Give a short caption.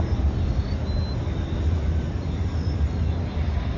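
Evening outdoor ambience: insects trilling steadily at a high pitch over a louder low rumble.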